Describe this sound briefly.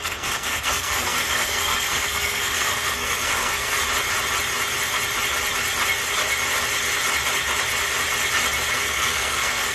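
Portable cylinder boring bar running and cutting a cylinder bore in a 327 small-block Chevy block: a steady machine sound with a high-pitched whine over a metallic hiss.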